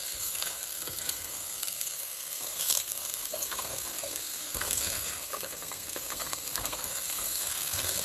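Tofu scramble with onions sizzling steadily in a hot nonstick skillet while a spatula stirs and scrapes it around the pan, with a sharper scrape about two and a half seconds in.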